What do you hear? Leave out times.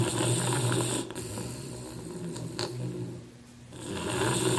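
English bulldog snoring in its sleep: two long snores.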